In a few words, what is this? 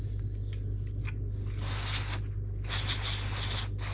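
aerosol spray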